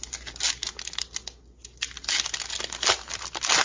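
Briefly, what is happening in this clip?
Plastic wrapper of a 2020 Score football trading-card pack being torn open and crinkled by hand.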